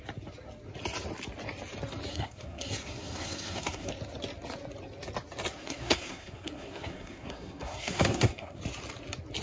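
A Komodo dragon swallowing prey on stony ground: irregular clicks, knocks and scuffing as its body and the carcass shift over loose stones, with a louder bout of scraping about eight seconds in.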